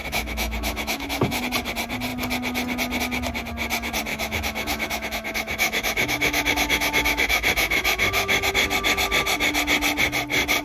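Cat licking with quick, regular rasping strokes of its tongue, about five a second, growing louder in the second half.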